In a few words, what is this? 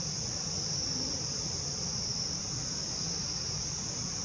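insects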